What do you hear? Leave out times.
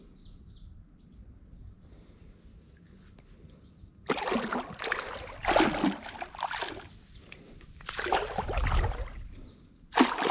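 Small birds chirping in quick trains of high notes.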